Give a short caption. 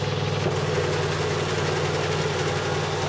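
Pickup truck doing a burnout: the engine is held at steady high revs while the rear tyres spin and squeal on the pavement.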